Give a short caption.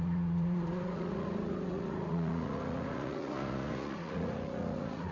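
Car engine heard from inside the cabin, revving up and dropping back over and over during a drift run.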